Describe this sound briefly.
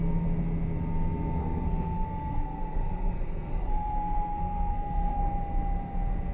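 Interior of a RABe 526 electric multiple unit on the move: a steady rumble of wheels on the track under the whine of the electric traction drive, which falls slowly and evenly in pitch as the train slows toward its next stop.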